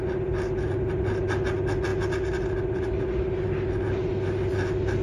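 Hot soldering iron tip scraping over black plastic trim, pressing stainless steel mesh into the softened plastic, with faint scratchy crackles, thickest in the middle, over a steady hum.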